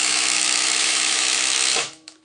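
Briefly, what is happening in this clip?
Flex 24V brushless 3-speed impact driver hammering long screws into stacked OSB in a series of runs, one per fastener.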